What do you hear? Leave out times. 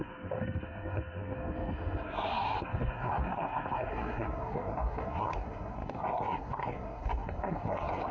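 A person swimming, with water splashing and gurgling close around the camera, muffled and full of irregular sloshes and knocks.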